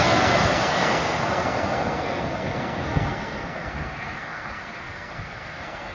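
A sea wave breaking on the shore and washing up the beach, its hiss loudest at first and fading slowly over several seconds. Light wind rumbles on the microphone underneath.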